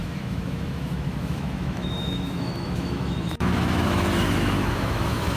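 Motorcycle and scooter engines running at idle with a steady hum and a faint high beep. About halfway through, an abrupt cut brings in a louder group of motorbikes idling and revving together.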